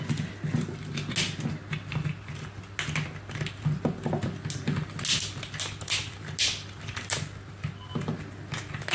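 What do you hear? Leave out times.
Grey squirrel gnawing a pine cone, its teeth cracking and snapping off the scales in irregular crisp clicks, some in quick runs and some single and louder.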